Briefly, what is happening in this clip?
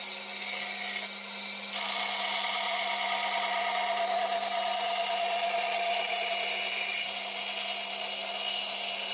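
A few light taps.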